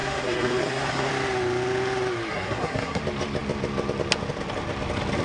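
A 2022 Polaris snowmobile's two-stroke engine running, steady at first, then its pitch dipping and rising as the throttle is worked to drive the sled backward off a pickup truck's bed.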